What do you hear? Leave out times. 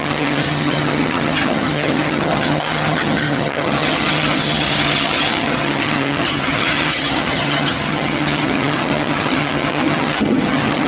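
Fish-processing line running: a steady machine hum from conveyors and processing machinery, with scattered clicks and clatter over it.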